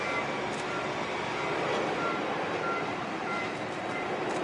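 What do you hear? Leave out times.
Boeing 747-400 jet engines running at low taxi power: a steady rushing noise with a high whine, while short beeps repeat from apron equipment.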